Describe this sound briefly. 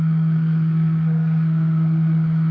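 Electric motor and propeller of an FPV Skyhunter plane running at steady throttle, heard from its onboard camera as a loud, steady hum that holds one pitch throughout.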